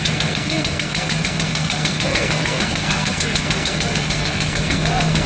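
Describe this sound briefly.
A machine runs with a steady low drone and fast ticking.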